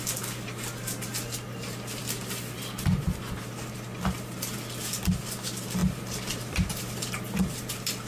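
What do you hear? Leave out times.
A stack of trading cards handled by gloved hands as they are flipped through one at a time. Light flicks and clicks.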